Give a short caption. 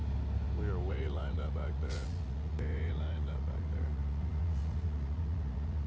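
Semi truck's heavy diesel engine idling steadily, heard from inside the cab as a low drone.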